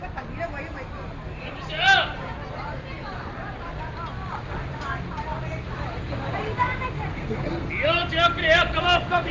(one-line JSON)
{"title": "Ln., Minquan W. Rd., Datong Dist., Taipei City - Traditional markets", "date": "2012-11-04 08:43:00", "latitude": "25.06", "longitude": "121.51", "altitude": "13", "timezone": "Asia/Taipei"}